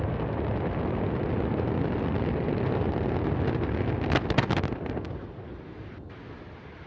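Antares rocket exploding just after liftoff and falling back onto its launch pad: a deep, continuous rumble, a quick burst of sharp cracks about four seconds in, then the rumble dies away.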